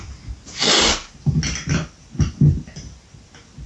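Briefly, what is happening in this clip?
A lemon being sliced with a knife on a cutting board: a few soft cuts and light knocks.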